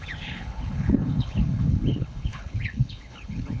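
A brood of week-old ducklings peeping: scattered short, rising chirps over a low rustling noise.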